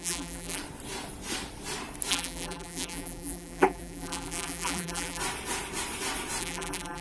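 Knitting needles and yarn rubbing as stitches are purled one after another: faint, scratchy swishes that repeat in a steady rhythm. One sharper click is heard about halfway through.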